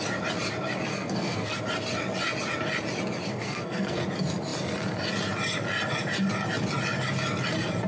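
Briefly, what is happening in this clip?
A whisk stirring and scraping around a pan of sausage gravy, with quick, continuous strokes as milk is worked in and the gravy thickens.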